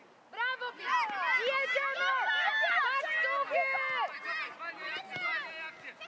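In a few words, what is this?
children shouting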